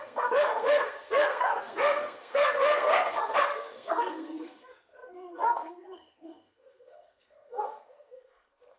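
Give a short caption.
Dogs playing and vocalising.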